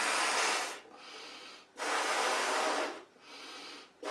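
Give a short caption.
A person blowing up a party balloon by mouth: three long puffs of breath into the balloon, with quieter breaths drawn in between.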